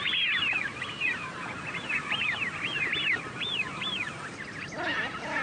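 Black-tailed godwits calling: quick, repeated calls that rise and fall in pitch, several a second. About four and a half seconds in, lower honking calls join in.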